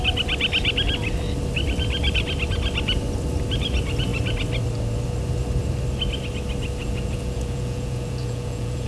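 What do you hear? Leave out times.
Waterhole ambience.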